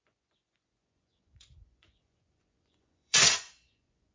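A handheld compressed-air blow gun fired once through a clear plastic tube: a short hiss of air about three seconds in that fades within half a second.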